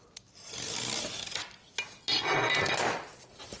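A hand tool scraping along cardboard against a metal ruler, scoring it for a fold: a softer stroke about half a second in, a couple of sharp taps, then a louder rasping stroke midway.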